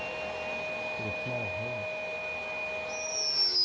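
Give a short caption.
CarCapsule inflation air pump running steadily as it blows up the Showcase enclosure. Its whine steps down slightly in pitch as the bubble fills.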